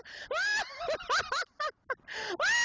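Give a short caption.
A woman laughing hard: long, high squealing whoops broken by quick bursts of laughter.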